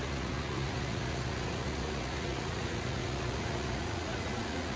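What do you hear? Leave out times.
Steady hum of a New York City subway train standing at a station platform with its doors open: the cars' air-conditioning and onboard equipment running, with a low drone underneath.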